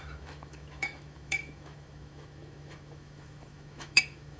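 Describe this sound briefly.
Metal fork and spoon clinking and scraping against ceramic plates while eating: several scattered sharp clinks.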